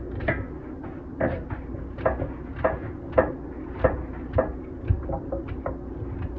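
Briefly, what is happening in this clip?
A carrot being sliced by hand with a serrated knife over a pan, the rounds dropping into it.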